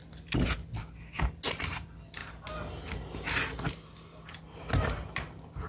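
A handheld camera gimbal's parts knocking and clicking against each other and its foam-lined hard case as it is worked into the case's cut-out insert: a few sharp clicks, the loudest about two-thirds of half a second in and about four and a half seconds in, with soft scraping between.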